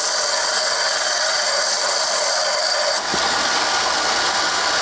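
Palmgren belt grinder running as the edge of an old steel file is ground against the belt, knocking the file's teeth down. About three seconds in the file is lifted off and the grinding stops, and the belt keeps running.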